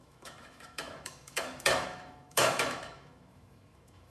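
A metal mesh strainer and ladle clanking against a stainless steel bowl and pots: several light taps, then two louder clanks about two and two and a half seconds in that ring briefly.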